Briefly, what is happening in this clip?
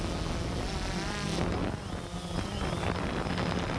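A multirotor drone's motors and propellers buzz steadily, their pitch wavering and gliding up and down as the aircraft manoeuvres. Wind rushes on the on-board microphone.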